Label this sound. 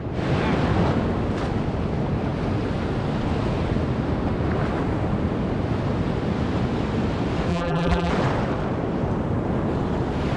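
ocean surf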